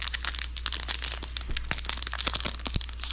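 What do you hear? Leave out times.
Foil Magic: The Gathering booster pack wrapper being torn open and peeled back by hand, giving a dense, continuous run of crinkling and crackling.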